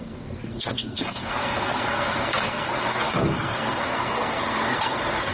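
A flint striker scrapes at the tip of a gas hand torch, with two sharp clicks about half a second in as the torch lights; its blue flame then hisses steadily.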